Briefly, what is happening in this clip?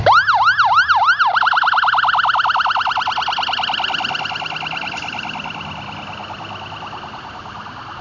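Fire engine pulling out with its engine rumbling.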